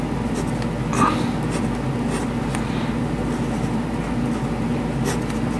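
Pencil scratching on sketchbook paper in short drawing strokes, over a steady low background hum.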